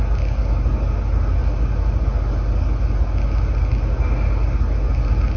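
A steady low hum under a faint even hiss: room tone, with no distinct handling sounds.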